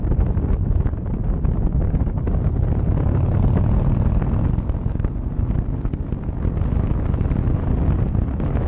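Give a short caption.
Wind buffeting the microphone of a camera on a moving motorcycle, a steady low rumble with road and engine noise underneath.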